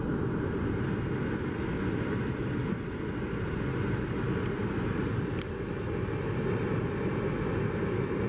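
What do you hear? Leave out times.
Steady traffic and road noise heard from inside a moving car, with a low engine hum.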